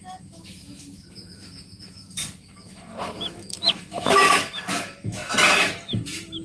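Domestic chicks peeping in short, faint chirps, repeated throughout, with a hen giving two loud, harsh clucks about four and five seconds in.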